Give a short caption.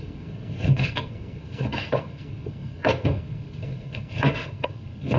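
Broad-bladed kitchen knife slicing tomatoes on a wooden cutting board.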